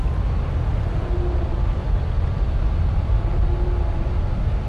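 A steady low rumble, with one sharp swish or click right at the start.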